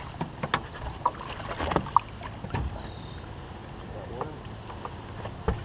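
Scattered knocks and clicks of fishing gear and hands bumping around a small fishing boat, over a low steady hum.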